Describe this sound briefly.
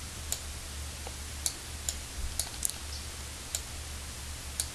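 Irregular, scattered sharp clicks of a computer mouse and keyboard in use, over a steady low hum.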